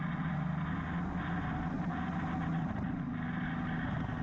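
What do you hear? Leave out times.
Motorbike engine running under way, its pitch shifting up and down with the throttle.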